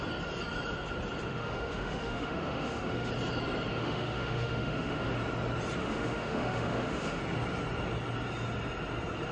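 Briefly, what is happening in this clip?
New York City subway train running on the rails with its wheels squealing over a continuous rumble.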